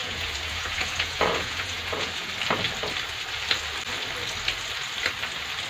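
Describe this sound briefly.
Breaded sardine fillets frying in hot oil in a pan, a steady crackling sizzle.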